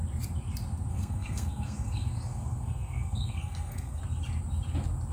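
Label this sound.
hand tool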